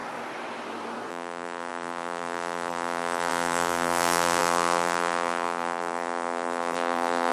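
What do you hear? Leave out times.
Passing vehicle noise.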